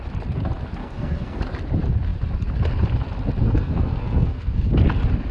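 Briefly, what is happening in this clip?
Wind rushing over the microphone as a mountain bike runs fast down a dry dirt trail, its tyres rumbling on the ground, with frequent short knocks and rattles from the bike over bumps.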